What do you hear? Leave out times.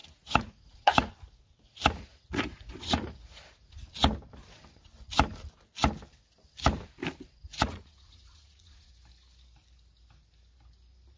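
A kitchen knife chopping sour star fruit into slices against a wooden surface, making a string of sharp knocks.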